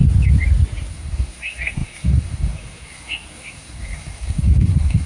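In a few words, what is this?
birds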